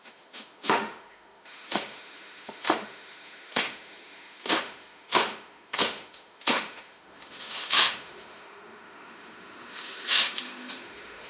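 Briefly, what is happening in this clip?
Chef's knife cutting white radish and green onions on a cutting board.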